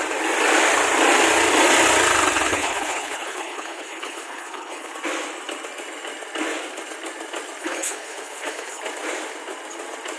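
Motorcycle engine running, stopping abruptly about three seconds in; after that a quieter hiss with scattered sharp clicks.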